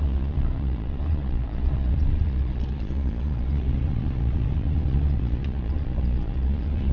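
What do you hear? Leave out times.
Steady low rumble of a car driving at highway speed, heard from inside the cabin.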